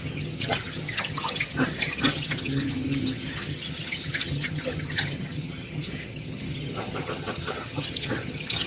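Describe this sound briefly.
Domestic ducks dabbling in a shallow muddy puddle: soft wet clicks and small splashes as their bills work the water.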